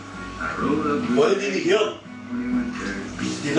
Western Saloon
western themed bar, America, DDR, fantasy, cowboys, cowgirls, beer, flags, wild west, DDR, Background Listening Post